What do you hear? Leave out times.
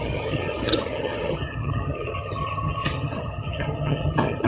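Steady background noise of a small eatery, with a few short clinks of dishes and cutlery.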